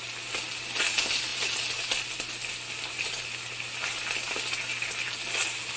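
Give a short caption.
A steady crackling, sizzling hiss with scattered small pops, over a faint low hum.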